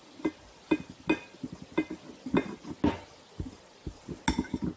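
Metal fork clinking and tapping against a ceramic bowl while turning a slice of bread soaking in beaten egg: a dozen or so light, irregular clicks, the loudest about three seconds in.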